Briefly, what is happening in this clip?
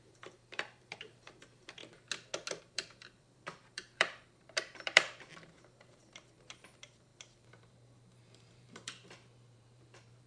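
Irregular light clicks and taps of a Torx screwdriver working screws out of a string trimmer's plastic engine housing, with the hard plastic housing and small screws being handled.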